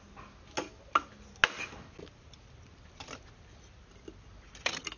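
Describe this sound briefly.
Lumps of charcoal clinking and knocking against each other and the clay stove as they are set in by hand: about a dozen sharp, irregular knocks, a few louder than the rest.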